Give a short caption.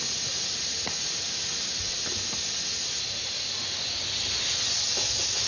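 A steady high hiss runs through the workshop.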